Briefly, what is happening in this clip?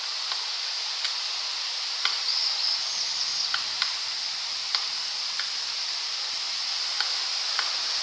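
Pileated woodpecker pecking and chipping at a rotting log.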